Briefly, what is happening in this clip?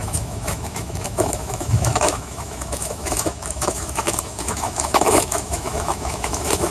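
Many rabbits crunching and chewing cabbage leaves: a faint, dense patter of small irregular crunches.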